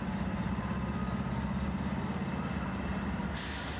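Norfolk Southern GE Dash 9 (C44-9W) diesel-electric locomotive passing close by, its 16-cylinder diesel running with a steady, fast-pulsing low drone. Near the end the engine note drops away and a broader rushing rail noise takes over as the next unit comes by.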